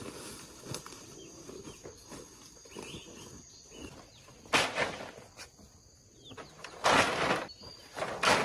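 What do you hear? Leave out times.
Freshly cut green bamboo being handled: poles and leafy tops rustling and knocking together.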